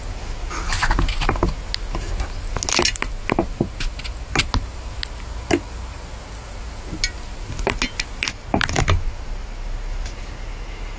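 Close handling noise: scattered clicks, taps and crackles in two short flurries, about two and a half seconds in and again about seven and a half seconds in, with a soft rustle before the first.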